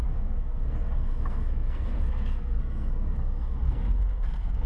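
Toyota Hilux pickup driving, heard from inside the cab with the windows open: a steady, loud low rumble of engine and tyre noise, with wind noise through the open windows.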